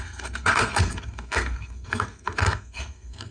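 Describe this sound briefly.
Plastic handling noises from a toy RC car.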